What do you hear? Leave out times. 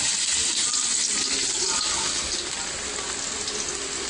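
Minced garlic sizzling in hot oil in a wok, a steady frying hiss with small crackles.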